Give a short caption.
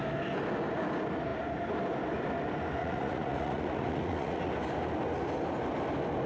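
Prague metro train running, heard from inside the car: a steady rumble of wheels on the rails with the traction motors' whine, which rises and levels off.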